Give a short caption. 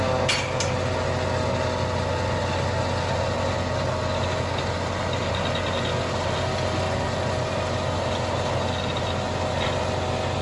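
Scania P420 truck's diesel engine running steadily while it drives the loader crane's hydraulics as the crane swings and lowers a clamshell grab bucket, with a steady whine over the engine note. A couple of faint clicks from the crane.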